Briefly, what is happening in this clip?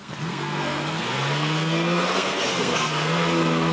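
Unimog truck's engine working hard through deep mud, its note repeatedly sagging under load and picking back up as the revs rise.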